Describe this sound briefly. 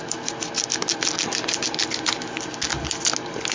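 Scissors snipping through a foil trading-card booster pack, with the wrapper crinkling. A few scattered clicks of handling come first.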